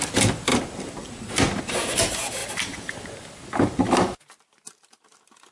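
A hand working a wire into a circuit breaker's terminal in a metal breaker panel: scattered light clicks and scrapes. The sound cuts off to dead silence about four seconds in.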